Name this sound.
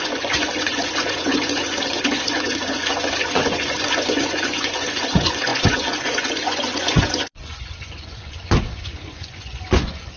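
hoe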